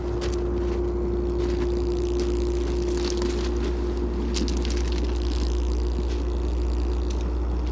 railway line, Staten Island
footsteps in reeds and ice, then crackling power lines